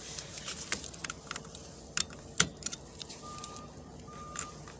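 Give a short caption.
Metal clicks and clinks of a folding Torx key set against the wiper motor's mounting bolts and steel linkage, scattered irregularly, with the tool's keys jangling as they are turned. A faint steady hum sits underneath.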